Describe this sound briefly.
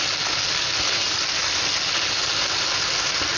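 Fresh bratwurst sausages frying in rendered bacon fat in a stainless steel pot: a steady, faint sizzle.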